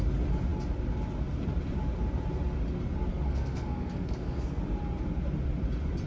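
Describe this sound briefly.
Cabin sound of a NABI 40-SFW transit bus: its Cummins ISL inline-six diesel and ZF Ecomat automatic transmission running with a steady low rumble and a faint steady whine.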